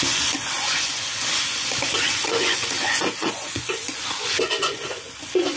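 Marinated chicken pieces sizzling in a black kadai while a metal spatula stirs them, scraping and knocking against the pan at irregular moments over a steady frying hiss.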